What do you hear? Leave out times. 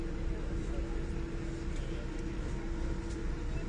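Steady cabin noise inside a Boeing 787-9 airliner on the ground after landing: an even low rumble with a constant hum.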